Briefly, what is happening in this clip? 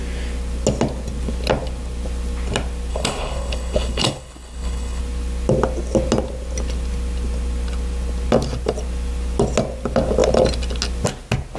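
Scattered clicks, taps and knocks of hands handling a plastic battery-powered toy train engine and tender while a battery is fitted, over a steady low hum.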